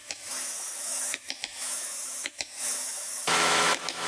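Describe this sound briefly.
Hammer striking a steel chisel to chop mortises in a block of red hardwood.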